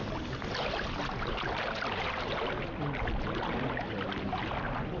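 River water flowing and splashing: a steady burble made up of many small, irregular splashes.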